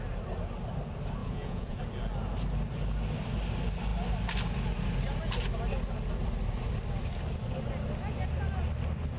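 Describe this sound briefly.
Roadside traffic ambience: a steady low rumble of bus and vehicle engines running, under the chatter of a crowd of voices.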